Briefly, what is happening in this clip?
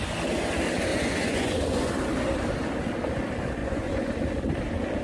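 Steady rumble of riding along a street.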